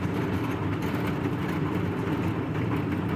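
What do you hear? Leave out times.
Electric-motor-driven chura (flattened rice) making machine running steadily with a load of paddy churning in its pan: a loud, even mechanical rumble with a gritty hiss over it.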